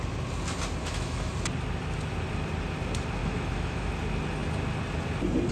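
An engine running steadily at idle, with a few light clicks of tools, one about a second in and another about three seconds in.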